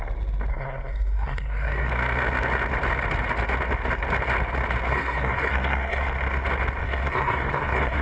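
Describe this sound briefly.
Off-road buggy's engine running steadily as it drives along a dirt trail, heard from a camera mounted on the buggy.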